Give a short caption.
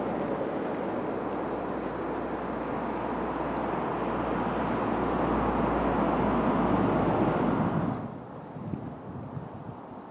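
Steady rumbling noise of a train running past on the tracks.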